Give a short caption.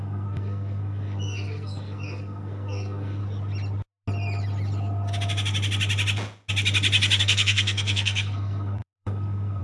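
Small birds chirping and twittering.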